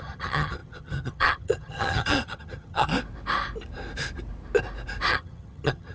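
Uneven, heavy breathing: short panting breaths and gasps coming irregularly, one or two a second.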